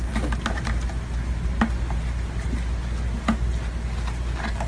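Cats playing on a carpeted cat tree: scattered light taps and scratches of paws and claws, a few sharper ones, over a steady low hum.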